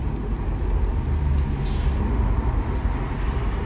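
Steady low rumble of a car on the move, heard from inside the cabin: engine and road noise with no voices.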